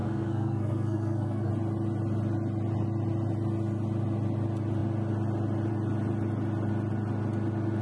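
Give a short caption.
Kubota diesel engine of an engine-driven welding generator running steadily at low speed.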